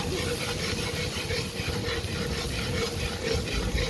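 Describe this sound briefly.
Food frying in hot oil in a large metal pot over an open fire, sizzling as a metal spoon stirs and scrapes the pot bottom in quick repeated strokes.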